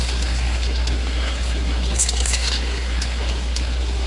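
A few faint clicks and crinkles of copper foil tape being handled and fed through a 3D-printed plastic flashlight frame, over a steady low hum.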